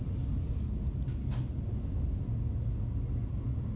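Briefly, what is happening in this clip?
Steady low rumble of an executive-class passenger train coach running along the track, heard from inside the coach.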